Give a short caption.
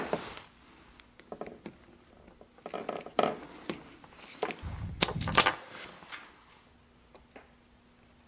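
Hands handling a car's taillight wiring harness: scattered clicks, taps and rustles of wires and plastic connectors.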